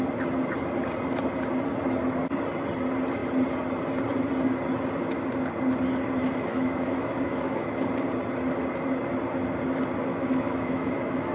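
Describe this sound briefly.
Steady machinery drone with a strong low hum tone and fainter higher tones, with a few faint ticks over it.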